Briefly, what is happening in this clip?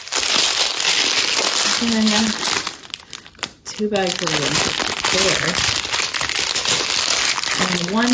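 Small clear plastic bags of resin diamond-painting drills being handled and shuffled, crinkling in repeated irregular bursts with short pauses between.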